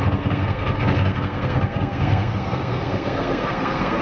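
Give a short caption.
1993 Ford F-250's 7.3L IDI V8 diesel idling rough. It is heard first at the tailpipe as a low, uneven exhaust note.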